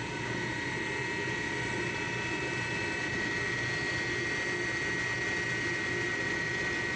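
Belt-driven spindle of a CNC-converted Grizzly G0704 benchtop mill running steadily at speed, a continuous high-pitched whine with fast light ticking from a high spot on the drive belt.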